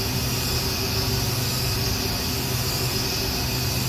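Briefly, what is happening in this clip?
Haas VF-2 CNC vertical mill's spindle running while an end mill cuts a circular pocket in machinable wax, dry with no coolant. It is a steady, even machining sound with a low hum and a high hiss.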